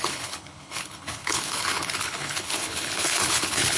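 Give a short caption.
Plastic courier mailer bag and bubble wrap crinkling and rustling as a parcel is pulled open by hand, in an irregular run of crackles with a few louder handling noises.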